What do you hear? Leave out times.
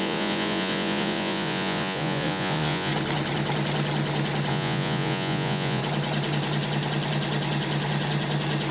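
CNY two-head, 12-needle computerized embroidery machine stitching on a cap in its cap frame: a fast, steady mechanical clatter over a hum.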